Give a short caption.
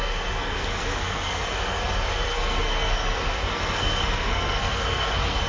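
GB Railfreight Class 66 diesel locomotive.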